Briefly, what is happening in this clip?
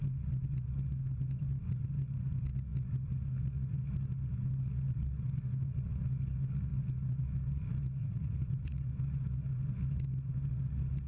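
Steady low road and wind rumble of travel along a road.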